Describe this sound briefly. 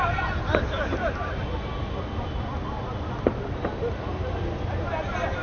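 Open-air football pitch ambience.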